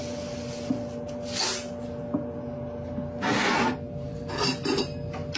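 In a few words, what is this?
pouring beads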